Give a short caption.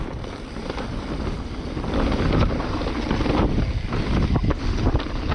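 Wind buffeting the camera microphone as a mountain bike rides down a forest trail, with tyres rolling over dry leaves and the bike knocking and rattling over bumps.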